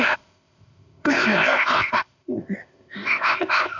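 A person laughing in several spells with short pauses between them, with quick repeated rises and falls in pitch.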